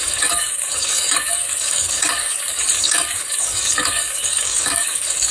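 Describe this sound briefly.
Butter sizzling in a stainless steel frying pan while a metal spoon bastes a steak.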